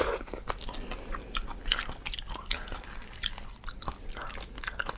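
A person chewing raw slipper lobster meat, with many short crackles and clicks as the hard shell is pulled apart by hand.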